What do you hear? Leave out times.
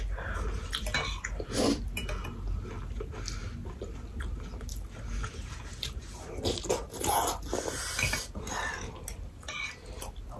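Close-up eating sounds: noodle soup being slurped and chewed, with spoons and forks clicking against bowls in short irregular bursts.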